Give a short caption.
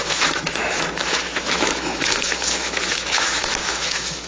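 Sheets of paper rustling and crinkling as they are gathered up and folded at a podium microphone. The rustling comes in spurts.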